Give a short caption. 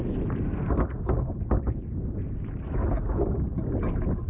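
Wind buffeting the microphone over choppy water slapping against a small wooden boat's hull, with scattered knocks and splashes.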